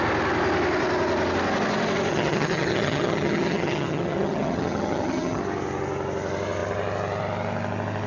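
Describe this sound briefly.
Open-piped V8 Scania truck engines running loudly as the trucks drive through a concrete underpass.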